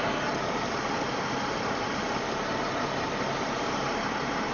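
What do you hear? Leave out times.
LAV III armoured vehicle's diesel engine running steadily, heard from inside the hull.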